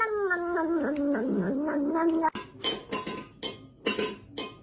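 A cat's long, wavering yowl, falling in pitch and then rising again, lasting about two and a half seconds. It cuts off abruptly and is followed by a run of short, sharp sounds.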